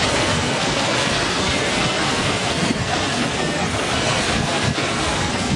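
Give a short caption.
Waterfall cascading over rock: a steady rush of falling water.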